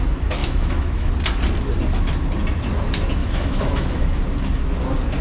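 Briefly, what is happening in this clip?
Steady low rumble inside a ship's passageway, with scattered knocks and clicks of an armed boarding team's gear and boots as they move through.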